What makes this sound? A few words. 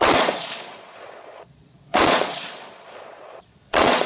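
rifle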